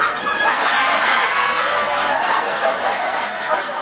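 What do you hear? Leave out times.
Canned sitcom laugh track.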